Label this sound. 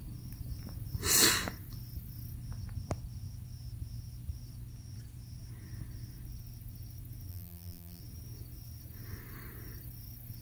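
cricket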